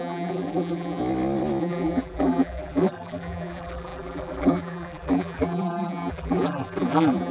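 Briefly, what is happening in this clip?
Dirt bike engine revving up and down over and over as the rider works the throttle, with several brief drops where the throttle is shut off.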